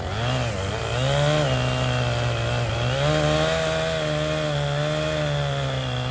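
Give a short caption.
Husqvarna 460 two-stroke chainsaw cutting through a log, its engine pitch rising and sagging as the chain bites, with several brief drops in pitch between cuts.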